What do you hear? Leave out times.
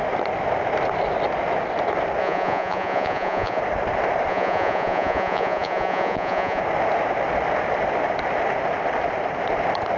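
Steady rain falling.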